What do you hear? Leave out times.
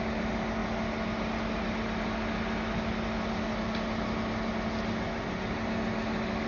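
Heavy diesel truck engines at a concrete pour, from the mixer and pump trucks, running with a steady hum at constant revs.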